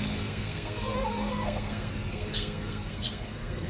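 A short wavering animal call about a second in, over a steady background hum, with faint high chirps scattered through.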